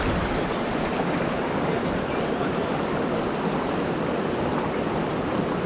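Clear, shallow river flowing over rocks and stones: a steady, even sound of running water.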